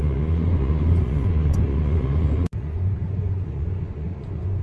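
Steady low rumble of road and engine noise inside a moving car's cabin at highway speed. About two and a half seconds in the sound drops out for an instant, then the rumble carries on.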